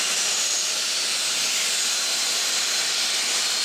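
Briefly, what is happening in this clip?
NSW 59 class steam locomotive 5917 hissing steadily as steam escapes.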